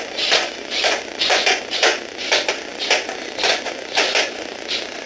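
Lego Technic walking robot dog's plastic feet and leg linkages clacking on a hard tabletop as it walks, about two clacks a second, some in quick pairs. The clacking stops about four and a half seconds in.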